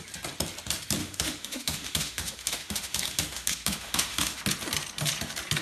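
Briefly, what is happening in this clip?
A small dog's claws clicking and scrabbling on a hardwood floor in a fast, uneven patter as it humps a pillow.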